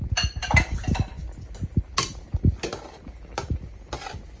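A utensil stirring a creamy chicken and mushroom sauce in a metal sauté pan, with irregular scrapes and clinks against the pan, as a flour-and-water slurry is worked in to thicken the sauce.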